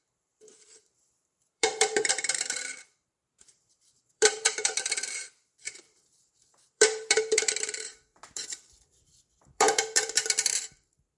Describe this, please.
Sound effects > Objects / House appliances
A plastic cup dropping.